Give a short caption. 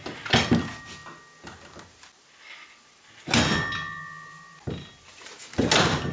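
Workshop handling sounds: about half a dozen loud knocks and clanks at irregular intervals, several with a brief metallic ring, as tools and parts are handled around the engine and hull.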